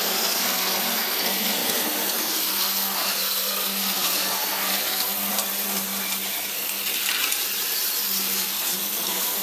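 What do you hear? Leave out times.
Scratch-built brass O-scale model power truck running around the track.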